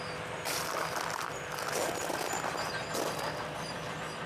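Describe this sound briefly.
Heavy demolition machinery running with a steady hum.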